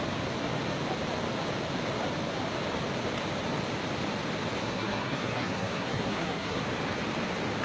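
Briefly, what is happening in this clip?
River in monsoon flood rushing through rapids and pouring over a weir: a steady, unbroken roar of fast-moving water.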